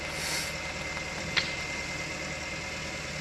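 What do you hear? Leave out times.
Vehicle engine idling, heard from inside a car's cabin.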